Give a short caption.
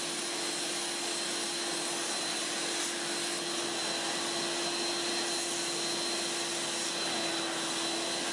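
Kärcher Puzzi 100 spray-extraction cleaner's suction motor running steadily, a steady hiss of rushing air with a held whine, as its hand upholstery nozzle sucks across a fabric chair seat.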